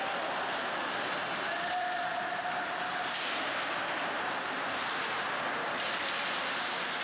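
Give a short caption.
Ice hockey game sound in a rink: a steady din of players' and spectators' voices calling out indistinctly.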